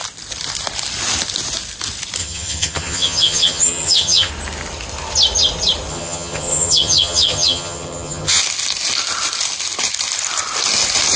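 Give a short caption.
Grass and dry leaves rustling and crackling as mushrooms are handled and picked from the forest floor, faint and close.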